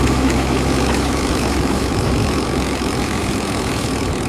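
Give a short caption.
Steady rushing of wind and road noise while riding an e-bike along a road.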